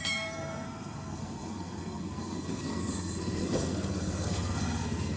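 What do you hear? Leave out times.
Road traffic.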